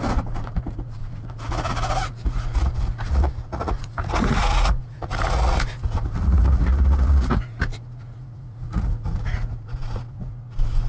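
Scrubbing and wiping the plastic edge of a computer's frame with a cleaning cloth and tool: irregular scraping, rubbing strokes, a few of them louder around the middle.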